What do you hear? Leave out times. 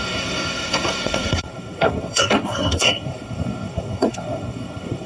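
Allen key clinking against the steel mid-control footpeg mount of a Harley Sportster while a loose bolt is tightened: a few sharp metal clicks.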